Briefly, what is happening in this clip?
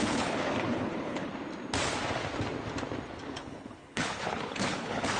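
Aerial fireworks shells bursting in rapid, near-continuous succession, bang after bang overlapping with rumbling echoes.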